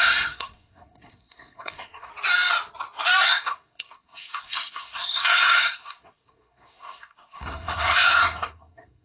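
A rooster crowing four times, each crow a loud, strained multi-note call, spaced a couple of seconds apart.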